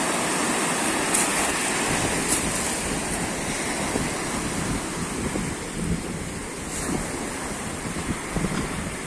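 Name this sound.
ocean surf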